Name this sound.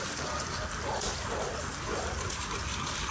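water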